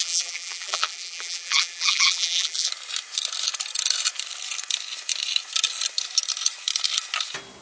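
Hands handling a stereo receiver's sheet-metal chassis while its bottom cover is unscrewed and lifted off: a run of small irregular clicks, taps and light metal rattles.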